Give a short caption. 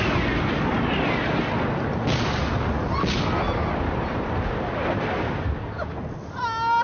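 Battle soundtrack of an artillery barrage.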